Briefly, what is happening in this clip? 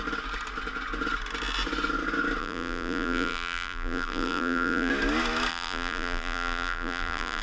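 Dirt bike engine running as it is ridden over a rough trail.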